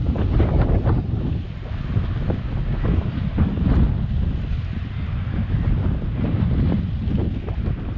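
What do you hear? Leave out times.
Wind buffeting the microphone in uneven gusts, a heavy low rumble that swells and eases throughout.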